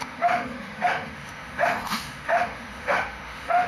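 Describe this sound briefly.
A dog barking over and over at an even pace, about ten short barks.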